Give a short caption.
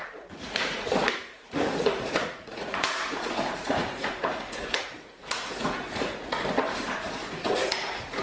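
Puppies play-wrestling on a hard tile floor: irregular scuffling and scrabbling, with frequent clicks and knocks.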